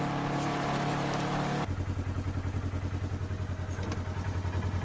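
Polaris RZR side-by-side engine running: a steady higher engine note for about two seconds, then it suddenly drops to a lower, pulsing note.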